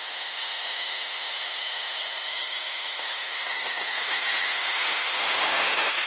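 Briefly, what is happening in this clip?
Plasma cutter arc hissing steadily as it cuts through a steel car wheel rim.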